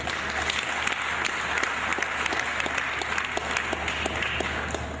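Audience applauding: a dense patter of many hands clapping, easing off near the end.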